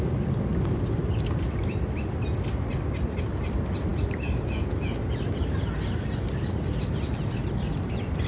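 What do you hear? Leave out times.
Wild birds chirping now and then over a steady low background rumble.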